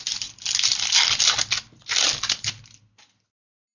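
Foil wrapper of a Topps Chrome soccer card pack being torn open and crinkled, with two louder rips about a second apart.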